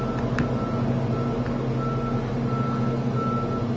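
Low background noise: a steady hum with a faint high tone that pulses on and off about twice a second, and a single faint tick about half a second in.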